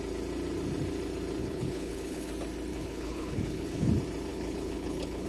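Car engine idling steadily, with a few short low thumps.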